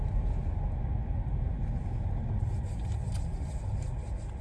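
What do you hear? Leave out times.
Steady low rumble of a car, heard from inside its cabin.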